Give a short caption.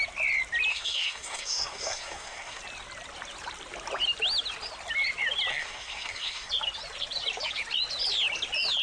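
A chorus of birds chirping and calling: many short, quick chirps overlapping one another, with a few higher calls now and then.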